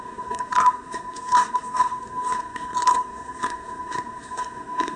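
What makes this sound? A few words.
chewing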